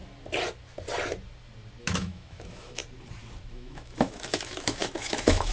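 Cellophane shrink wrap on a sealed trading-card hobby box being cut with a small blade and torn off: a few short scratchy strokes, then a run of crinkling near the end as the wrap is pulled away.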